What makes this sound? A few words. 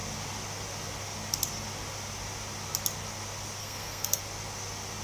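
clicking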